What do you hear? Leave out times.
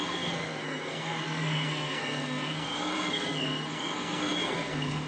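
Vacuum cleaner running on carpet.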